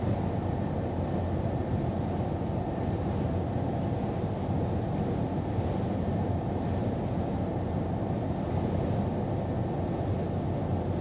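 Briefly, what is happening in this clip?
Scania R500 truck cruising at motorway speed, heard from inside the cab: a steady low drone of engine, tyres and wind.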